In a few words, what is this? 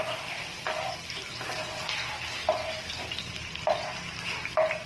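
frying onions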